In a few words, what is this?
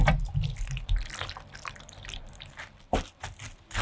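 simmering food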